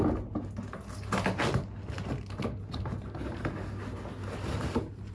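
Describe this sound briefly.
Intermittent rustling and knocking of packaging as a cardboard box is opened and its foam-wrapped contents are handled, in short irregular bursts.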